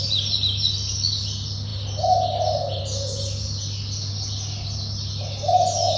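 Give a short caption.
Birds chirping and twittering without a break.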